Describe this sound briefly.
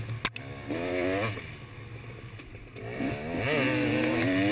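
Off-road KTM dirt bike engine heard from the rider's helmet, revving up and down over and over as the throttle is worked along a tight, twisting trail, with a few sharp knocks from the bike over bumps.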